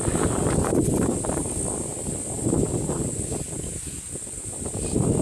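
Uneven low outdoor rumble, with a thin steady high-pitched insect drone above it.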